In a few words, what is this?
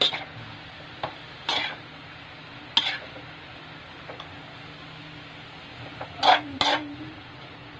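spatula on wok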